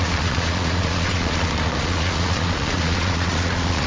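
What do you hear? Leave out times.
International 1256 tractor's six-cylinder diesel running steadily under load, pulling an International stalk chopper whose flails chop standing corn stalks. A low, even engine drone sits under a steady rushing, chattering noise from the chopper.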